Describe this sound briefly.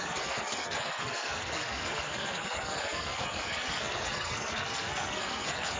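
Walnut-sized hailstones pelting down in a heavy hailstorm, a dense steady roar with stones splashing into a swimming pool.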